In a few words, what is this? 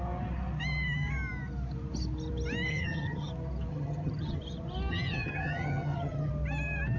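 cat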